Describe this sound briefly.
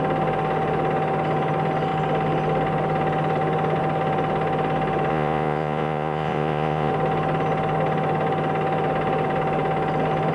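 Steady mechanical whirring noise with a constant high-pitched tone over a low hum, unchanging throughout.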